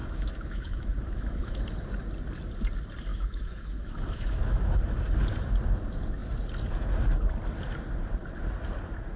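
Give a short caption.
Sea kayak paddle strokes: water splashing and dripping off the blades and lapping along the hull.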